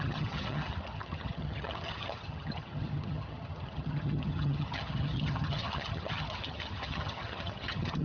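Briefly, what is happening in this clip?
Water splashing as a hooked fish thrashes in the shallows at the river's edge, with wind rumbling on the microphone in gusts.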